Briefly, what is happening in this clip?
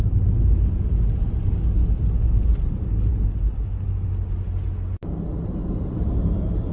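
Road noise heard inside a moving car.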